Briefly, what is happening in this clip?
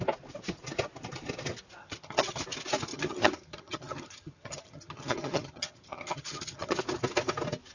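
Case screws of a 24 V inverter being worked out with a hand screwdriver: quick, irregular clicking and scraping in short runs with brief pauses.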